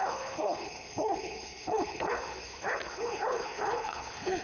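A dog barking over and over, short barks at roughly two a second with uneven spacing.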